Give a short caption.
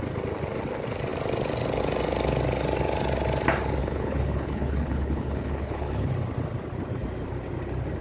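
Honda BeAT Street 110cc scooter's single-cylinder engine running steadily under way, heard from a phone mounted on the scooter, with road noise; the engine note rises and falls with the throttle.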